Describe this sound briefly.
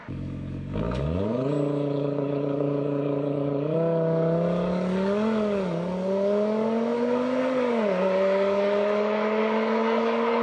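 Tuned performance cars with aftermarket sport exhausts accelerating hard, the engine note climbing and dropping back at each upshift.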